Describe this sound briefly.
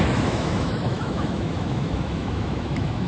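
Ocean surf breaking on a beach.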